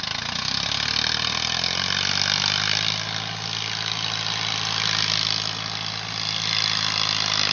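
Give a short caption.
Massey Ferguson 135 tractor's diesel engine idling.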